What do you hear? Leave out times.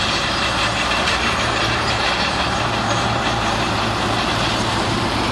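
Shantui SD16 crawler bulldozer's diesel engine running steadily under load as its blade pushes a pile of broken rock and dirt.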